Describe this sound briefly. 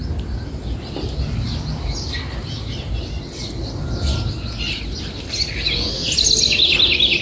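Small birds chirping at intervals.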